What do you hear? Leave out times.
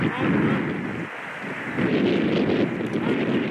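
Outdoor field sound during a lacrosse drill: wind buffeting the microphone, with indistinct voices of players calling out. A few sharp knocks stand out.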